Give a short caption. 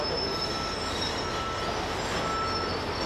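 Aerial platform fire truck running steadily.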